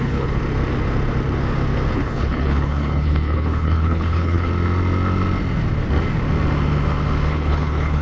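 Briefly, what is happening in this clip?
Motorcycle engine running while riding in traffic.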